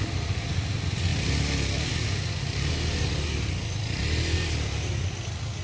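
Several motorcycle engines running close by, with a few short revs rising and falling over the steady low engine sound.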